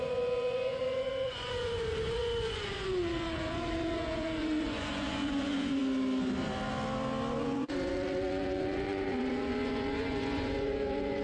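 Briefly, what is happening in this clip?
Onboard sound of 600cc inline-four racing motorcycles at race pace, a Suzuki GSX-R600 and a Yamaha R6. The engine note climbs and falls with gear changes and braking over wind rush, and it switches abruptly between the two bikes a few times.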